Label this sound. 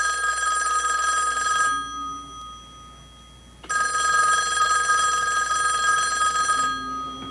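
telephone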